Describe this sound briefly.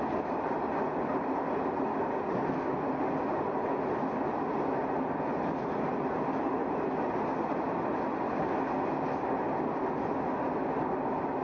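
Shin-Keisei car 252, an electric train with nose-suspended traction motors, running at a steady speed as heard from inside the cab: a steady drone of motor, gearing and wheels whose pitch holds level, with occasional clicks of wheels over rail joints.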